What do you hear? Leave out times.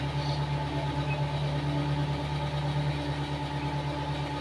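A steady low mechanical hum that holds one even pitch throughout.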